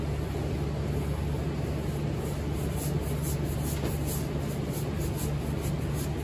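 A steady low hum of workshop background noise, with faint, light scratchy strokes now and then in the second half.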